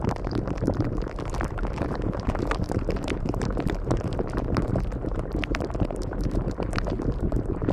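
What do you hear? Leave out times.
A steady, dense, water-like background noise with no clear tune or pitch.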